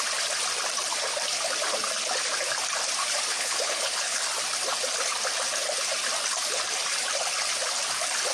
Soundscapes > Nature
Stream in Forest water closeup
Small Stream in a Forest
Liquid, Stream, Water